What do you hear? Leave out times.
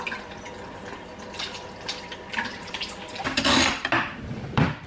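Water from a kitchen tap splashing and dripping as a red hot pepper is rinsed by hand, in uneven spurts.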